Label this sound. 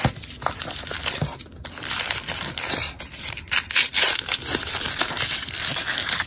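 wrapper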